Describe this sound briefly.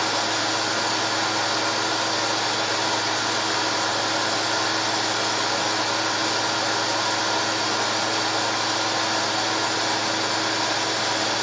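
Home-movie film projector running: a steady motor-and-fan whir with a constant hum, unchanging throughout.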